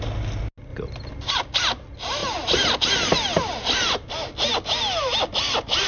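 Cordless drill with a long, thin bit boring a pilot hole through vinyl siding into the house wall, run in short trigger bursts so its motor whine rises and falls again and again.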